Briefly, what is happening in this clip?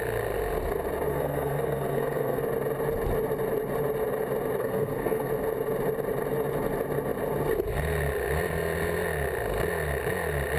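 Dirt bike engine running under way, its pitch climbing and dropping repeatedly as the rider accelerates, shifts gears and eases off.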